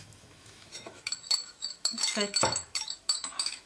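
Metal spoon clinking and scraping against the sides of a small bowl while stirring oils and shea butter together: a quick, irregular run of light clinks starting about a second in.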